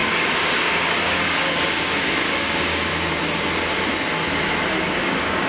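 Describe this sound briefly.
Hitachi Class 800 train running past a station platform.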